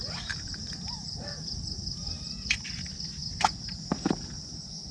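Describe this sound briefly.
Insects trilling steadily and high-pitched in a fine pulsing drone, with scattered sharp clicks and knocks now and then.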